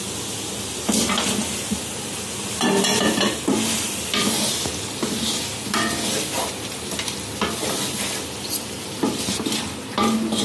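Pieces of chicken being added to a pan of sizzling onion and spice paste and stirred in. The frying keeps up a steady sizzle, broken by several sharp clatters and scrapes of the spoon against the pan.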